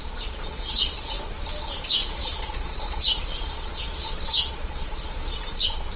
Luttons, UK - helicopter fly past ...
helicopter fly past ... lavalier mics clipped to door uprights ...